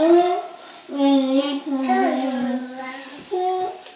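A young boy singing into a toy microphone, holding long drawn-out notes, with a short pause about a second in.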